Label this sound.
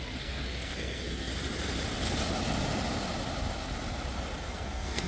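ocean waves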